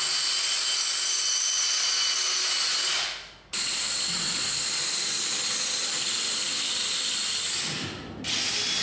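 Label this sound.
power drill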